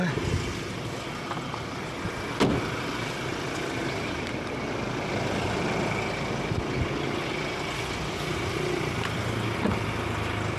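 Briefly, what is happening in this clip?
Ford Ranger Raptor's 2.0-litre bi-turbo diesel idling steadily, with a few sharp knocks over it.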